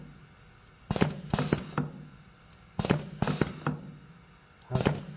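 Two pneumatic cylinders on a lab trainer panel cycling through an A+ B+ B− A− sequence: a burst of sharp clicks and knocks with a short hiss of air about every two seconds, as the pistons stroke, hit their ends and trip roller limit switches and valves.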